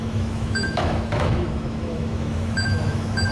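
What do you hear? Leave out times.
1/12-scale GT12 electric RC cars racing on a carpet track: high motor whines rising and falling as cars pass, and short repeated beeps of the lap-timing system as cars cross the line, over a steady low hum.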